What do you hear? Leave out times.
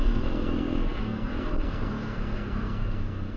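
Pit bike engine running hard around a dirt motocross track, heard from a camera mounted on the bike.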